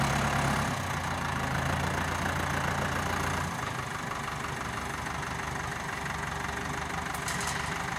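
Ursus 6024 tractor's diesel engine running steadily as it pulls a tillage unit and seed drill across the soil. It grows fainter about a second in and again near four seconds as the tractor moves off.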